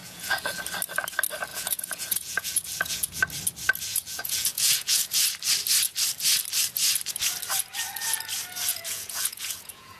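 Stone muller rubbed back and forth on a flat grinding stone, grinding soaked poppy seeds into paste: a quick, rhythmic rasping scrape, stroke after stroke. The strokes stop and it turns quieter near the end.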